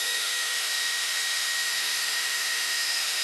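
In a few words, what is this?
power tool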